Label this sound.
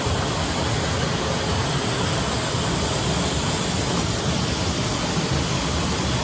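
stream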